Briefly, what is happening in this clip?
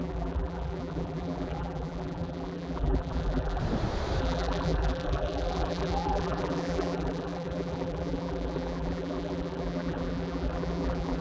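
Ocean surf breaking and washing up a sandy beach, with wind buffeting the microphone.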